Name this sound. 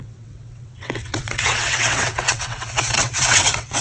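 paper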